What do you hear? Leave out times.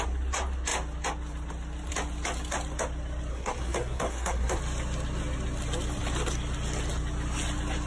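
Hammer tapping metal counter flashing into the cut mortar joint of a brick chimney: a few blows.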